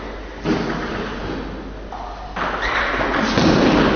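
A table tennis ball clicking off the bats and the table as a point is served and played, louder in the second half as the rally gets going.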